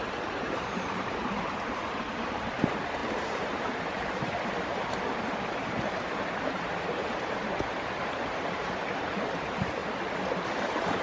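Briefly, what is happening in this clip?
Creek water flowing steadily, with a few sharp knocks over it.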